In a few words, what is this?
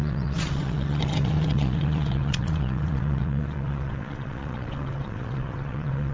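motor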